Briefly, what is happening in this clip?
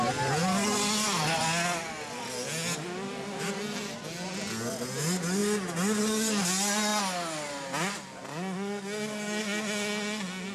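Several small two-stroke 65cc motocross bikes revving hard around the dirt track, their engine notes repeatedly climbing and dropping through the gears.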